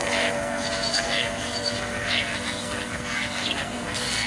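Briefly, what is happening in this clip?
Ducks on a pond calling with short, scattered quacks over a steady low hum.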